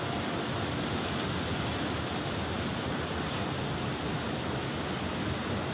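A steady, even rushing noise with no breaks.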